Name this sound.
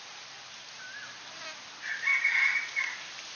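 rooster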